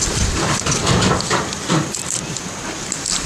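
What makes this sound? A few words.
chicken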